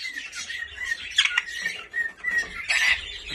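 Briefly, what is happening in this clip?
Budgerigars chirping and chattering.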